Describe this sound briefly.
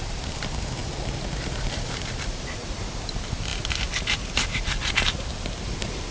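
Large knife slicing through a raw chayote squash on a wooden stump: scattered faint clicks.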